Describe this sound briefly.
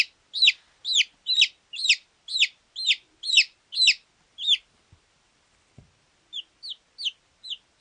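Baby domestic chicks peeping.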